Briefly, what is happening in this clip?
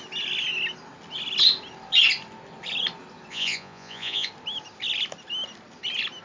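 Budgerigar chicks chirping.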